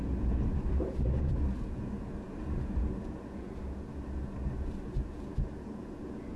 wind tumbling in the air vent. the dust filter detached itself from the grating and is flapping back and forth.